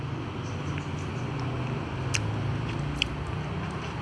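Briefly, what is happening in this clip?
Steady low rumble of distant traffic.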